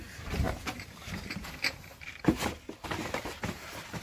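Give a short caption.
Handling noise at a cluttered shelf: scattered knocks and rustles as an egg carton is fetched.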